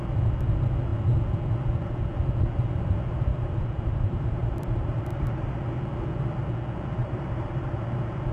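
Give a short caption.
Wind buffeting an outdoor camera microphone.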